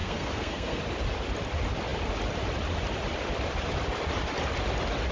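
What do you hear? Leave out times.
Steady rain falling on a flooded rice paddy, a dense even hiss, with wind gusting across the microphone as a low rumble.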